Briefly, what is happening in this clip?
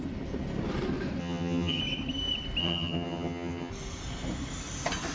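Metre-gauge electric railcar and trailing coach of the Ferrovia Mesolcinese rolling slowly on street track.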